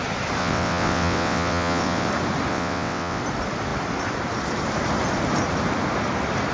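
Wind buffeting the microphone over a steady wash of surf breaking on the shore.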